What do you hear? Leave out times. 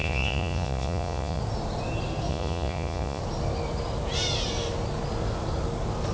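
Several wild birds calling in woodland.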